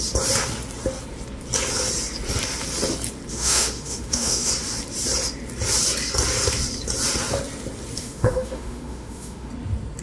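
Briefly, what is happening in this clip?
Hand kneading crumbly butter-and-flour cookie dough in a stainless steel bowl: faint, irregular squishing and crumbling strokes.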